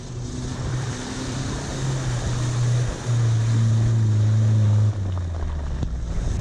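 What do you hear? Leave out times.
Four-wheel-drive pickup and SUV engines revving hard while churning through a deep muddy track, with the engine note rising and falling with the throttle over a steady rush of spinning tyres and mud.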